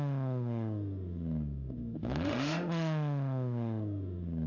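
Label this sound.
car exhaust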